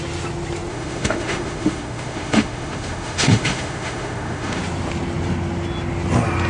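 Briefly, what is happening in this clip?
Clanks and knocks of Weber kettle grill gear being handled as the foil-wrapped pork is lifted off onto a tray: a few separate knocks.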